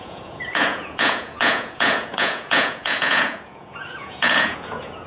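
Blacksmith's hand hammer striking iron on an anvil: seven quick ringing blows, about two and a half a second, then one more after a short pause.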